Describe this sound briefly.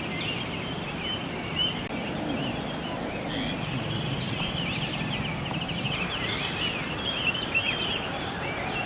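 Birds calling at dawn: many short chirping calls overlapping, with faint insects ticking high behind them.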